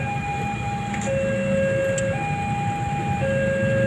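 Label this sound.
level crossing alarm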